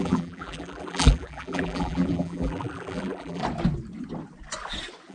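Wind and water noise aboard a small fishing boat, broken by irregular knocks and a loud thump about a second in.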